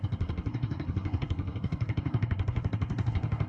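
The small single-cylinder Robin engine of an Indonesian fishing boat running at a steady speed, with an even, fast putter.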